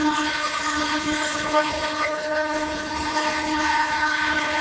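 Steam whistle held in one long, steady blast: a chord of several tones over the hiss of escaping steam.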